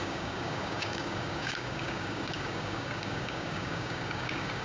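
Light clicks and rattles of a Smith & Wesson M&P Shield 9 mm pistol's polymer frame and steel slide being handled and fitted together during reassembly, the sharpest click about 1.5 s in and another near the end. A steady fan-like hum runs underneath.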